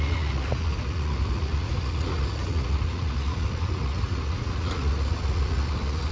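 Steady low rumble of a railway station with locomotives standing at the platform, with a faint hiss above it and no distinct events.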